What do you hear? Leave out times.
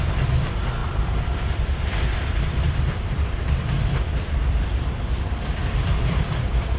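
Double-stack intermodal freight train rolling past, steel wheels clattering over the rail joints.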